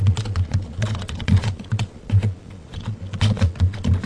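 Typing on a computer keyboard: a quick, irregular run of keystroke clicks, thinning out briefly a little past halfway.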